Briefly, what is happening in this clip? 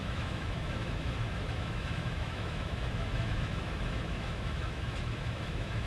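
Steady rain falling on a tin roof, with a continuous low rumble underneath.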